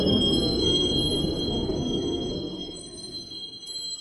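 Intro sting: high, tinkling chime tones that strike one after another and ring on, over a low rushing whoosh that fades away over the first three seconds.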